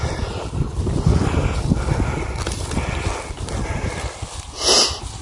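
Footsteps through pasture grass over a low, uneven rumble, with one short breathy hiss about four and a half seconds in.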